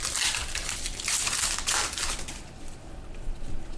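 The foil wrapper of a 2016 Unparalleled Football card pack crinkling as it is torn open and handled. There is a quick run of crackles over the first couple of seconds, then quieter rustling.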